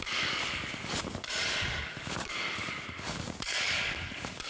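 Wooden hurleys clacking together five times, about once a second, as a block meets a swing from alternating sides, with shuffling steps on the hall floor in between.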